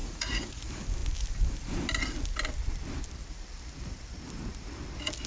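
Metal tongs clinking and scraping against a cast-iron grill press several times as meatballs are lifted off it, with the meat sizzling on the hot pan.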